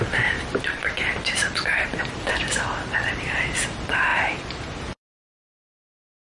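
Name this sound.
whispering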